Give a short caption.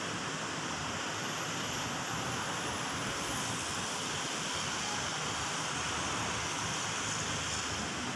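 Steady, even roar of ambient noise from traffic and vehicle engines around a covered van terminal, with no distinct events standing out.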